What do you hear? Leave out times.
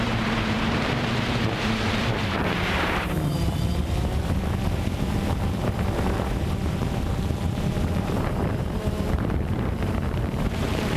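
DJI Phantom 2 quadcopter's four brushless motors and propellers droning, heard from the GoPro mounted on the drone, with wind rushing over the microphone.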